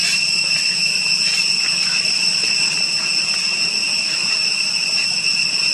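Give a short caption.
Steady, high-pitched insect drone in the forest: two even tones held without a break, with a few faint clicks.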